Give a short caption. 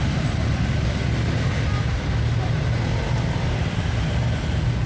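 A steady low rumble with no clear pitched source.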